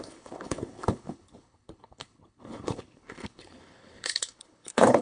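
Sticky tape being peeled off a cardboard kit box while the box is handled: irregular crinkling, rustling and small clicks, with a short steady hiss of tape lifting about two-thirds through and louder crackles near the end.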